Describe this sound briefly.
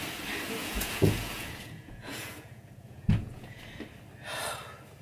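Plastic laundry basket heaped with clothes being carried in and set down: rustling and footsteps.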